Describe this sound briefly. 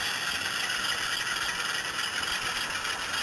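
Model British Rail diesel locomotive's DCC sound decoder playing a diesel engine running, over the rattle of the model train rolling along the track.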